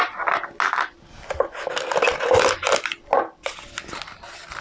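Foil sachet packaging crinkling and rustling as it is handled and pulled open, in an irregular run of rustles with a few sharp crackles, loudest in the middle.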